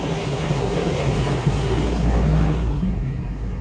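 A motor vehicle driving past on the road: a steady engine hum under tyre and road noise, swelling to its loudest a little past the middle and then easing off.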